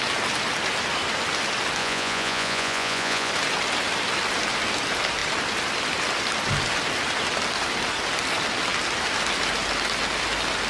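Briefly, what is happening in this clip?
Steady rain: a dense, even hiss of falling rain with a few sharper drop ticks now and then.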